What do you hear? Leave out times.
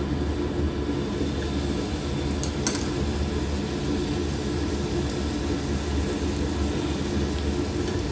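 Puris deep-frying in a small pan of hot oil: a steady sizzle over a low, even hum.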